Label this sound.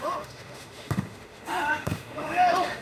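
volleyball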